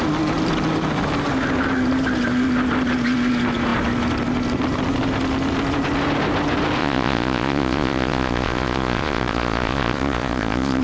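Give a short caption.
Onboard sound of a two-stroke racing kart engine at full throttle. Its pitch climbs steadily along each straight.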